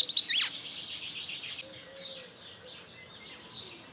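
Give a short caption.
Eastern olivaceous warbler singing.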